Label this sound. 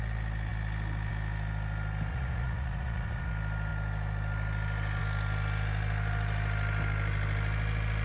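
backhoe engine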